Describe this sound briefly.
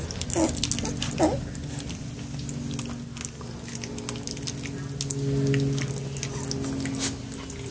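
Three-week-old golden retriever puppies mouthing and suckling: many small wet smacking and clicking sounds.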